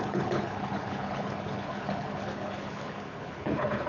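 Chicken curry simmering in an aluminium pot with a steady bubbling hiss. A wooden spoon knocks against the pot three times right at the start, and there is a quick cluster of knocks near the end.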